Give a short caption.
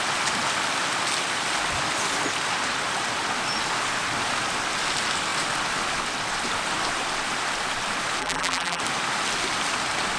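Steady rushing of shallow river water running over rocks.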